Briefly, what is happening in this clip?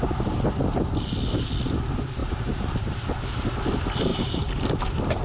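Wind buffeting the microphone of a camera riding on a moving road bike, over a low rumble of tyres on the path.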